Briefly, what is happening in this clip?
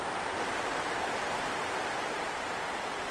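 Floodwater rushing down a gully outside, a steady, even rushing noise that rumbles like thunder.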